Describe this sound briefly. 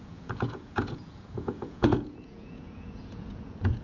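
Hand tools clinking, scraping and knocking on a model airplane's engine and its mount as the bolts are worked on. There are a dozen or so sharp clicks and knocks, and a few longer rasping scrapes.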